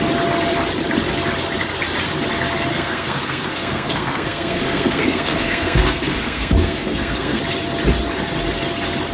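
Steady rushing airliner cabin noise with a faint steady tone through it, and a few dull low thumps in the second half.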